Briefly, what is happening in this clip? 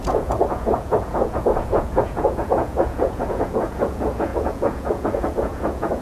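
China Railways JS class 2-8-2 steam locomotive working a train, its exhaust beating in a rapid, even rhythm.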